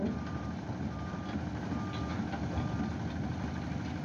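Tracked hydraulic excavator's travel alarm beeping about once a second as the machine moves on its tracks, over the steady running of its diesel engine.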